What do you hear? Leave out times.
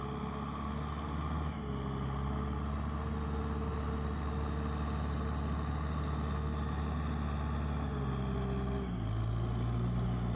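Kubota M6040SU tractor's diesel engine running as it drives.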